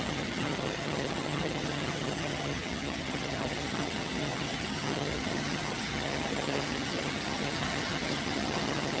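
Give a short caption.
Steady rush of surf breaking on a sandy beach, mixed with wind rumbling on the microphone.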